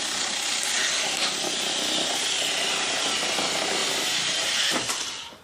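WORX ZipSnip cordless electric cutter running steadily, its small rotary blade cutting through a plastic clamshell package, with a couple of sharp clicks; it stops about five seconds in.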